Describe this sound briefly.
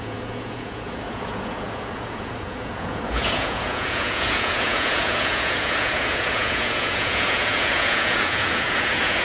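Overhead Door perforated rolling steel door opening under its RHX-H operator.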